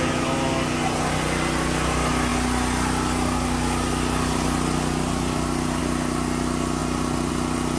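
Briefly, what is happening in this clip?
Westinghouse WGen9500DF dual-fuel portable generator, a single-cylinder gasoline engine, running steadily with an even drone while carrying a heavy electrical load: a 4-ton central AC plus most of a house's circuits.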